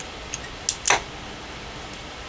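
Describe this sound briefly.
Small metal clicks and taps from a Stevens Model 64 rifle's steel trigger group being worked by hand as its E-clips and pins come out.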